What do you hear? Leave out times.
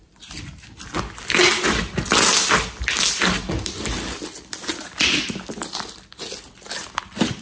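Glossy slime being squeezed, kneaded and stretched by hand.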